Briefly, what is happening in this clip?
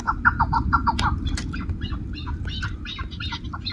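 Chukar partridges calling.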